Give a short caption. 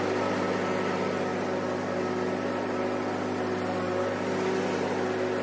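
Stand-on zero-turn lawn mower's engine running steadily at working speed while mowing grass, with a slight waver in its pitch as the load changes.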